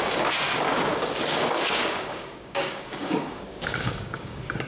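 Polyethylene underlayment film rustling and crinkling in a few loud swishes as the sheet is spread and shifted over a concrete floor, then a sharp knock and a few light ticks.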